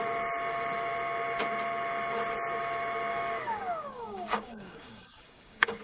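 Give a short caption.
An electric motor whines steadily at a few fixed pitches.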